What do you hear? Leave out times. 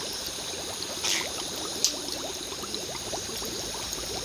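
Natural gas from a leaking underground pipeline bubbling up through muddy standing water: a continuous gurgling made of many small pops.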